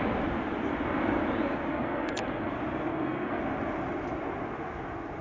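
Boeing 787 airliner's twin turbofan engines, a broad, steady jet rush that slowly fades as the aircraft climbs away.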